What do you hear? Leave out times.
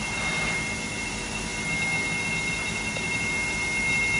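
Standing 59 class steam locomotive 5917 hissing steam from around its cylinders: a steady high-pitched hiss with a few short knocks.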